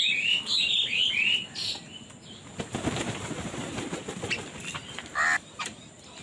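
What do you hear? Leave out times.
House crows cawing.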